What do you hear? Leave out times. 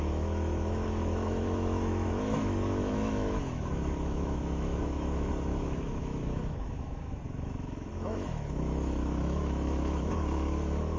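Yamaha WR250R dual-sport motorcycle's single-cylinder four-stroke engine running as it rides a rough dirt trail, the revs rising and falling a few times as the throttle is worked.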